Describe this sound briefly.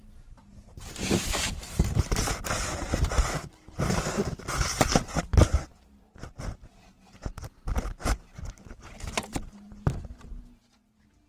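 Handling noise on a phone's microphone: rubbing, scraping and knocking as the phone is held and moved about close to the body.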